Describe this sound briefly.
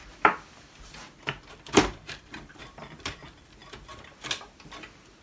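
Irregular clicks, taps and knocks of hands and a screwdriver working on the metal chassis and circuit board of an open Macintosh Plus while the analog board is unfastened and eased out.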